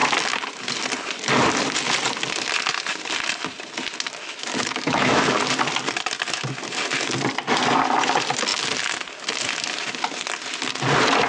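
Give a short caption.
Hard, crunchy chunks of reformed gym chalk crunching and crumbling as bare hands squeeze, grind and rake through a pile of broken pieces: dense crackling that swells in irregular surges with each squeeze.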